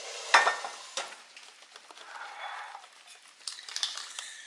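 Wire whisk beating an egg into cake batter in a stainless steel mixing bowl: wet scraping with sharp clicks of the wires against the metal, the loudest about half a second in.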